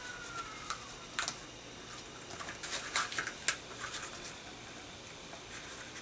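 Paper card stock being handled and pressed into place: a few light crinkles and taps, busiest around two and a half to three and a half seconds in. A faint falling tone fades out just after the start.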